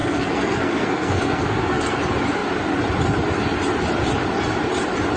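Scissors cutting through stiff buckram: a string of short, faint snips, over a steady background whir like a fan.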